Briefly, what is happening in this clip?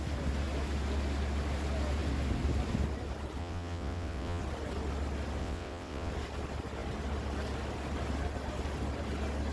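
Boat engine running steadily under way, a constant low drone, with wind on the microphone and water rushing past the hull.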